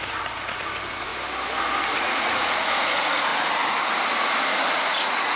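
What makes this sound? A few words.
fireworks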